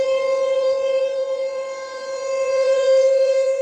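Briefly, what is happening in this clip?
ASC T-128 rotating outdoor warning siren sounding a steady single tone during a siren test, its loudness swelling and fading as the rotating horn turns toward and away from the listener.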